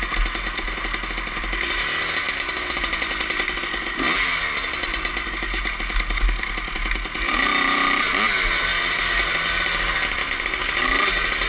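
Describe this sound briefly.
Kawasaki KX65's small two-stroke single, fitted with a Pro Circuit expansion pipe and silencer, revving up and down as the dirt bike is ridden.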